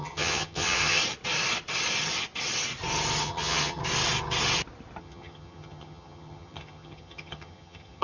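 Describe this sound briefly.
Airbrush spraying paint in a long run of hissing passes, cut by many short pauses as the trigger is let off, with a steady hum in some stretches.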